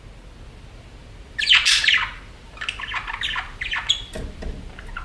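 Budgerigar chattering: a loud burst of chatter about one and a half seconds in, then a string of shorter chirps and calls that trail off.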